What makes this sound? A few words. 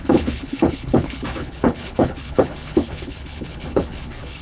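cloth rubbing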